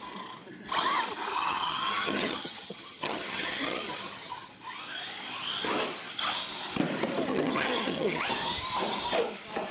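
Electric motors of R/C monster trucks whining, the pitch rising and falling as the throttle is worked, with tyres on concrete and several sharp knocks as the trucks hit ramps and tumble.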